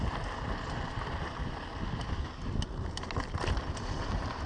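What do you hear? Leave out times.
Mountain bike rolling down a dirt singletrack: steady tyre noise on loose dirt and gravel, with rattling clicks and knocks from the bike over bumps.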